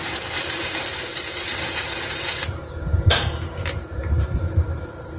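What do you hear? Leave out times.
Electric arc welding on a steel pipe with a small inverter welder.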